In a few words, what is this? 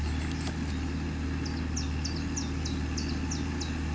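tractor engine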